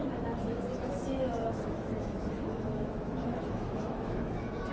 Brussels, European Parliament
A walk in the parliament, at the hemicycle then near the confluence sculpture.